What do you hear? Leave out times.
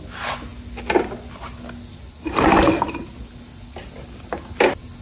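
A 1983 Honda ATC110's single-cylinder four-stroke engine being pulled over by hand with its spark plug out, to check for spark.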